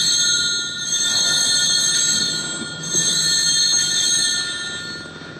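Altar bells (a cluster of small bells) rung at the elevation of the consecrated host. They ring in three shakes, the ringing swelling and fading each time and dying away about four and a half seconds in.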